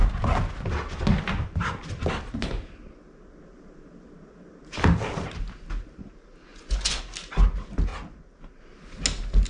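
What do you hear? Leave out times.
Great Pyrenees mix puppy playing wildly: barking and whining among rapid thumps and clicks on the floor. The noise comes in bursts separated by short lulls.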